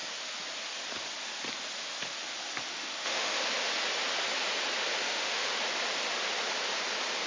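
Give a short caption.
Creek water pouring over a low dam, a steady rush of falling water.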